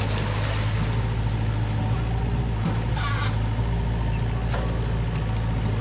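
Compact crawler excavator's diesel engine running at a steady drone while the bucket works wet pond mud, with one sharp knock about two and a half seconds in.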